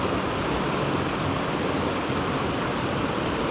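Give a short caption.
Creek water rushing steadily over a shallow, rocky riffle.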